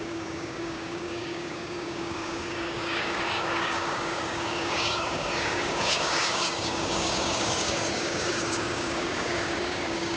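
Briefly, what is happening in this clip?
Jet engines of a Contour Airlines Embraer ERJ regional jet, its twin rear-mounted turbofans making a steady rush and whine on approach and landing.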